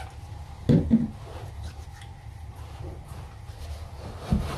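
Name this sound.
spray bottle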